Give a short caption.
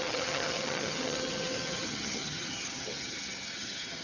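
Cordless electric dog clipper running steadily as it shaves through a matted coat, a constant motor hum over a hissing buzz.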